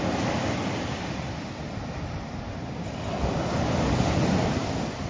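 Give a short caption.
Atlantic surf breaking on a sandy beach: a continuous wash that swells and ebbs slowly as each wave comes in and runs back. Wind buffets the microphone with a low rumble underneath.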